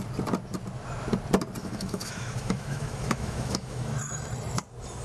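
Scattered plastic clicks and taps as a network cable is pushed up into a plastic junction box and the camera mount is handled, over a steady low mechanical hum.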